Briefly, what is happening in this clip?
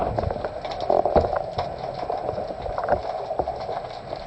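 Muffled underwater noise picked up by a camera on a speargun.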